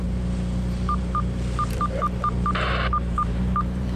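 Key beeps from a handheld VHF radio as its buttons are pressed: about ten short beeps at one pitch, with a brief burst of hiss about two and a half seconds in. Under them the boat's inboard diesel engine runs with a steady hum.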